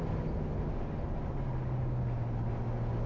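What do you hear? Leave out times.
A full-size truck being driven on a paved road, heard from inside the cab: steady engine hum and tyre noise.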